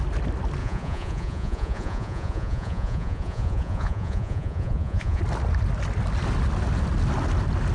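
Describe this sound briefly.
Wind buffeting the microphone in an uneven low rumble, over the wash of choppy water.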